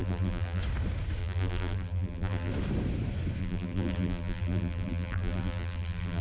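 Wind buffeting the microphone of a handlebar-mounted camera on a moving mountain bike, with the rumble of the tyres rolling over the dirt trail and a few sharp clicks.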